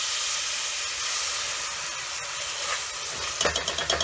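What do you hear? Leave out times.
Hot oil sizzling and crackling in a stainless-steel pot as star anise is fried, with a metal ladle stirring and scraping against the pot in irregular strokes.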